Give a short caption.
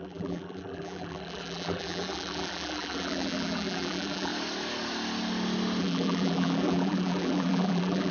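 A pair of Champion 2000-watt inverter generators running in parallel under load from an RV air conditioner.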